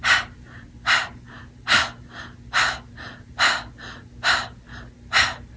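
A woman doing breath-of-fire breathing through an open mouth, pumped from the upper belly: sharp, quick breaths at a steady rhythm, a strong one a little more than once a second with a softer one between each pair.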